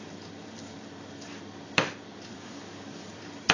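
Two sharp knocks against a glass mixing bowl, about two seconds in and again near the end, as risen yeast dough is punched down in it by hand; faint handling noise and a low steady hum between.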